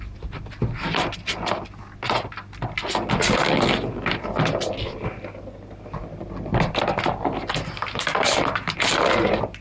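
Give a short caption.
Bengal cat pawing at a round plastic ball-track toy with a cardboard scratch pad: irregular thunks and clattering knocks of the plastic, coming in short bursts, with the ball rattling around the track.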